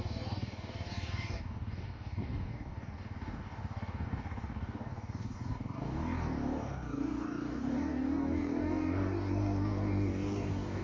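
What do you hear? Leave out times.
KTM Freeride 350's single-cylinder four-stroke engine heard on board, revving up and down over rough ground.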